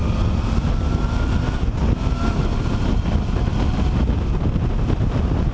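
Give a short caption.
Wind rushing over a helmet-mounted camera on a moving motorcycle.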